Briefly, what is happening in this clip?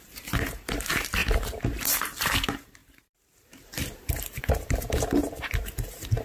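Hands squeezing, pressing and stretching a soft, glossy slime.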